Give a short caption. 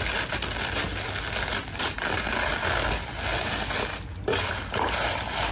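Tissue paper wrapping rustling and crinkling as it is unfolded and pulled out of a gift box.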